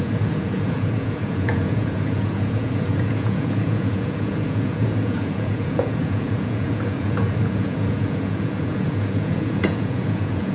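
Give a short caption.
Steady low mechanical hum of a kitchen appliance, with a few faint light taps as a wooden spatula stirs food in a metal wok.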